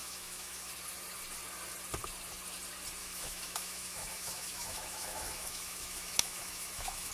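Steady splash and trickle of water from aquarium filtration running in a room of fish tanks, over a constant low hum. A few light knocks, and one sharp click about two-thirds of the way through.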